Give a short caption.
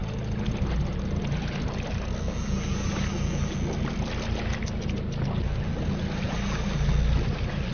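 Steady low rumble of wind buffeting the microphone aboard a small fishing boat at sea.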